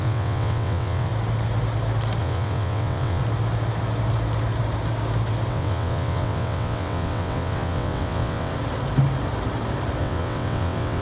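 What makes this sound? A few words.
machinery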